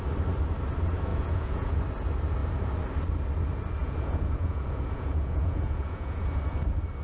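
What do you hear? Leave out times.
Car driving along a road: a steady low rumble of engine, tyres and wind noise.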